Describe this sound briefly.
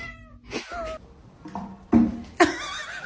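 Cats meowing.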